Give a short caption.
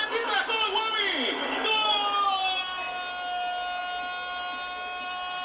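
Football commentator's goal call: a few excited shouted syllables.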